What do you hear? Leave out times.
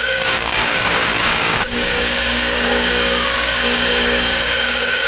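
A motorized grinding wheel runs with a steady hum.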